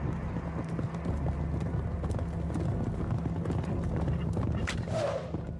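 Horse galloping, hooves beating in quick succession, with a brief rush of noise about four and a half seconds in.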